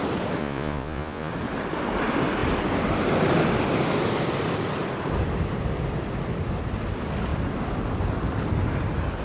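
Sea waves washing against a rocky shore, with wind buffeting the microphone as a low rumble; the surf swells a little in the middle.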